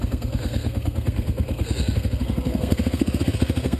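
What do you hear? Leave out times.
Dirt bike engine running steadily under load as it climbs a rough trail, revving up and back down several times, with a few sharp knocks along the way.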